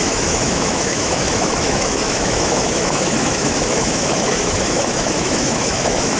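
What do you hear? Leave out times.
River water rushing and splashing over boulders in a small cascade, a steady rushing.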